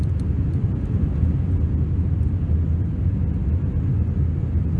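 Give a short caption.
Steady low rumble of a jet airliner's engines and the air rushing past, heard from inside the cabin over the wing during the climb after takeoff.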